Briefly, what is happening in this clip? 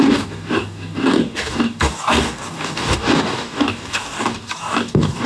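Crushed ice being bitten and chewed close to the microphone.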